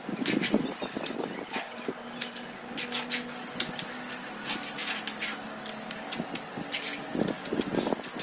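Wet cement mortar being worked by hand and with a mason's trowel: scattered scrapes, dabs and light taps of mortar and steel on stone, with a faint steady hum through the middle.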